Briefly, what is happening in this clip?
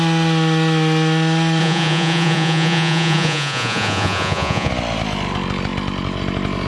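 Old Stihl 041 AV Super two-stroke chainsaw cutting into a tree trunk.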